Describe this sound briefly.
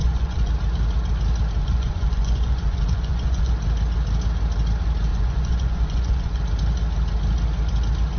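Two air-cooled flat-four engines idling together: a 1720cc Porsche 912 engine and a 1488cc VW 36hp engine with Okrasa-style heads and dual Weber 40 IDF carburettors. A steady idle with no revving.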